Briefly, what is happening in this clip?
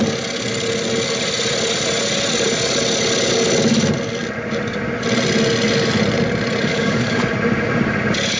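Turning gouge cutting a spinning cherry platter blank on a wood lathe: a steady, rough shearing as shavings fly off, over the running lathe.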